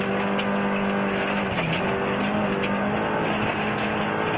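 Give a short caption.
Opel Astra GSi rally car's four-cylinder engine heard from inside the cabin, at hard throttle on a gravel stage: the revs climb and drop back sharply with each gear change, with stones clicking against the car.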